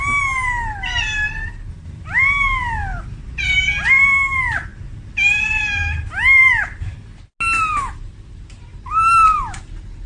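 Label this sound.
kitten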